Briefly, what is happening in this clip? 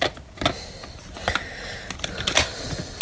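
LEGO bricks clicking and clattering as hands handle and take apart a LEGO puzzle box on a wooden floor.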